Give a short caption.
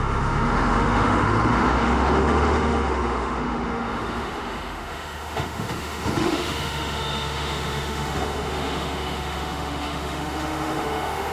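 Radio-controlled toy construction machines running.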